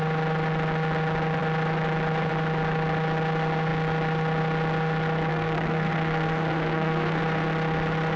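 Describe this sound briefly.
Honda Gyro Canopy scooter's small engine through a Moto Repair Galuzu II aftermarket exhaust, heard on board, holding a steady drone at cruising speed.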